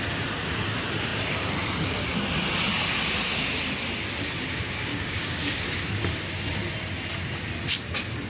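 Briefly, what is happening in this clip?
Outdoor street ambience.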